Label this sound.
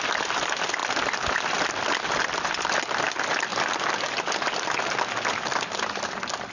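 crowd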